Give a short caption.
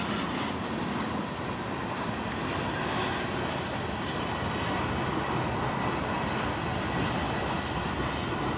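Freight cars of a passing manifest train rolling by close at hand: steel wheels rumbling and clacking over the rails in a steady, loud noise.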